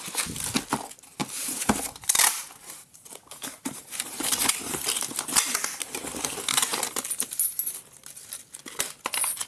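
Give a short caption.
Cardboard box being handled and sealed with packing tape: the tape rips off its roll in scratchy bursts, mixed with cardboard scraping and rustling.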